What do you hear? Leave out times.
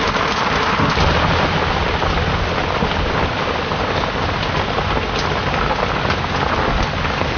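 Heavy rain pouring steadily.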